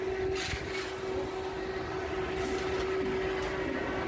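A steady machine hum with one clear tone runs throughout. A steel shovel scrapes into a gravel pile about half a second in and again near the middle.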